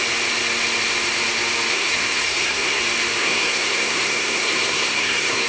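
Countertop blender running steadily, its motor holding a constant pitch over an even whirring noise, as it blends a thick mix of frozen pineapple, pineapple juice and vanilla ice cream that is nearly done.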